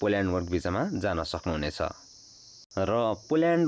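A man talking in two phrases with a short pause between, over a steady high-pitched background noise.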